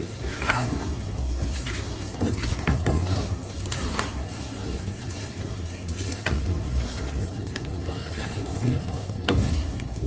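Wooden spoon stirring githeri (boiled maize and beans with potatoes) in a metal pot over a gas flame: soft scraping, with occasional knocks of the spoon against the pot, over a faint sizzle.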